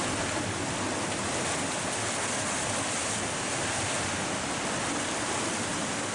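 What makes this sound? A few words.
ocean surf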